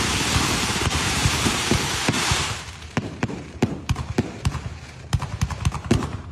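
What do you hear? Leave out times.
Aerial fireworks going off.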